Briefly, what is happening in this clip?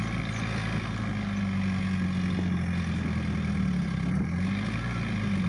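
Diesel engine of earthmoving machinery running steadily.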